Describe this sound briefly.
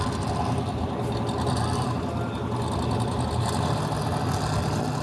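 A Fox-body Ford Mustang and a Subaru Impreza hatchback idling side by side at a drag-strip starting line.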